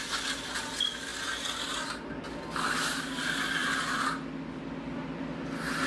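Hand trowel scraping across a freshly poured concrete countertop in three long strokes, the last one shorter: the wet surface being smoothed and finished.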